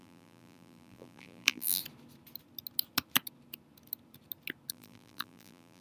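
Computer keyboard typing: an irregular run of sharp keystroke clicks that starts about one and a half seconds in, as a short command is typed.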